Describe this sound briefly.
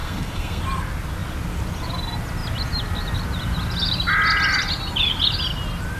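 Background birdsong: many short high chirps and tweets.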